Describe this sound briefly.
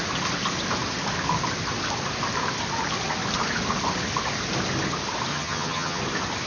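Rain falling steadily during a thunderstorm, with many scattered drops ticking close by.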